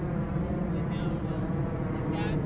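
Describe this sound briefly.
Street traffic.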